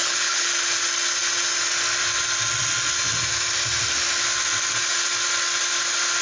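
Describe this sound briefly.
Cordless drill-driver spinning a whisk attachment through liquid jelly mixture in a plastic bowl: a steady motor whine over the churn of the whisk in the liquid.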